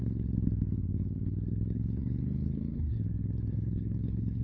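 2004 Honda RC51's 1000 cc V-twin engine running as the motorcycle is ridden. The pitch sags and rises a little, with a brief break about two and a half seconds in.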